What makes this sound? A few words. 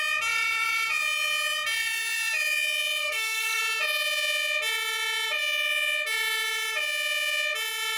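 siren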